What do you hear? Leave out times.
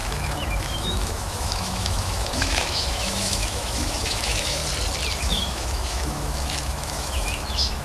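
Water-based insecticide drench poured from a plastic measuring jug onto bark mulch and soil, a steady splashing trickle. A few bird chirps.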